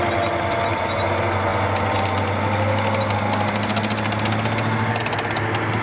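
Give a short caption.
Bradley Fighting Vehicles' diesel engines idling in a steady low drone.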